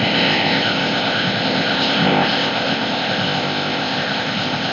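Tecsun S-2200x shortwave receiver in AM mode giving out steady static and hiss, with faint steady whistles, as it is tuned across the 31-metre band between stations. The noise gets louder right at the start and then holds level.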